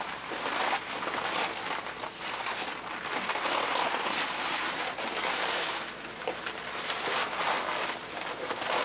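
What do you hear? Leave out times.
Crinkly rustling of a PVC sauna suit and costume fabric as a jacket is pulled off a hanger and put on, in uneven surges.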